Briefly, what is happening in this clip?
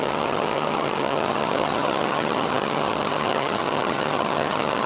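Steady rush of surf breaking on the beach, mixed with wind on the microphone.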